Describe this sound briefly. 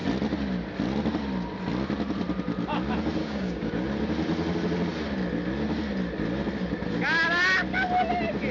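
Turbocharged engine of a 1500-horsepower drag-racing Chevette running just after being started.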